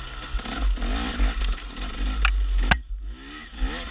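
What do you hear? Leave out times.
KTM enduro dirt bike engine revving up and down over and over as the throttle is worked, with a constant low wind rumble on the bike-mounted microphone.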